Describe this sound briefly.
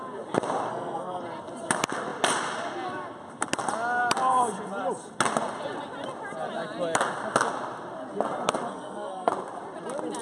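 Balloons from a balloon-sculpture dragon being popped by a crowd.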